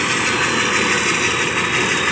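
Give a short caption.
Diesel engine of an old motor grader running as the machine drives slowly, swelling in loudness a few times. A thin high whistle rises and falls with it, the turbocharger whistle.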